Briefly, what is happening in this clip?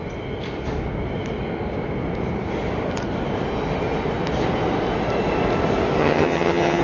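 R160 New York subway train pulling out of the station.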